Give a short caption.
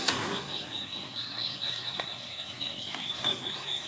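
A crowd of newly hatched bobwhite quail chicks peeping, many short high cheeps overlapping without a break.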